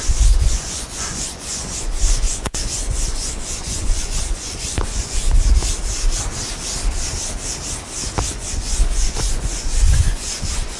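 Chalkboard being wiped clean with a hand-held eraser: quick, repeated rubbing strokes across the board, with dull low thumps now and then.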